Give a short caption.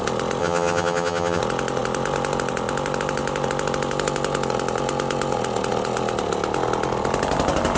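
McCulloch Pro Mac 1010 two-stroke chainsaw running on its freshly rebuilt carburetor.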